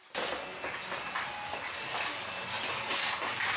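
A brief moment of near silence, then the background of a shop: a steady hum of room noise with a few light clicks and clatter.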